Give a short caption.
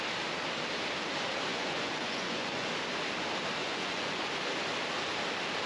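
Sea surf breaking and washing over a rocky, stony shore.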